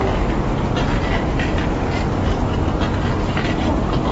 Berlin: Vermessungspunkt Maybachufer / Bürknerstraße - Klangvermessung Kreuzkölln ::: 06.09.2010 ::: 00:43
Berlin, Germany, 6 September 2010